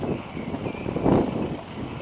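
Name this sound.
wind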